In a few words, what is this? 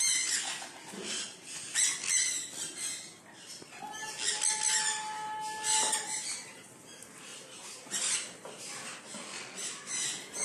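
parrot flock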